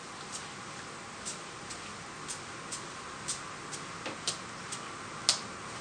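A clock ticking, a sharper tick about once a second with a fainter one in between, over a faint steady hiss.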